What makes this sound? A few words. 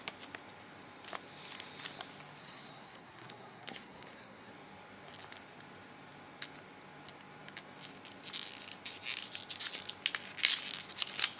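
handling noise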